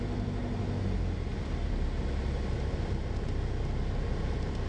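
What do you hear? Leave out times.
Piper Cherokee 180's four-cylinder Lycoming engine and propeller heard from inside the cabin, droning at reduced power on a landing approach.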